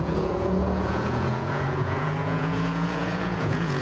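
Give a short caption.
An engine running steadily: a continuous pitched drone that wavers a little in pitch.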